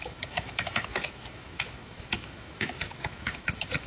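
Typing on a computer keyboard: a run of quick, uneven keystrokes with a short pause around the middle.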